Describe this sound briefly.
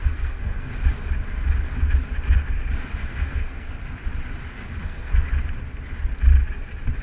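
Wind gusting on the camera microphone as a mountain bike rolls along rocky dirt singletrack, with the hiss and rattle of the tyres and bike on the trail.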